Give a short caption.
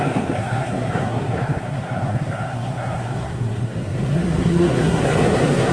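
Level-crossing warning bell ringing steadily as an electric locomotive hauling Chu-Kuang passenger cars passes, with a hum rising in pitch as it approaches and the cars rumbling and clattering over the rails.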